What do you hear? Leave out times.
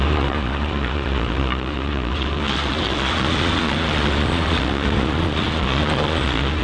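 Truck-mounted Bruks wood chipper chipping branches, driven by the Scania R620's V8 engine running hard: a steady loud mechanical din with a whine that dips and rises several times and occasional sharp cracks of wood.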